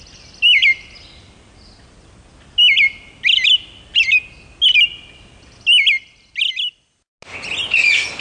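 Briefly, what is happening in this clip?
Small birds chirping busily, many quick chirps overlapping.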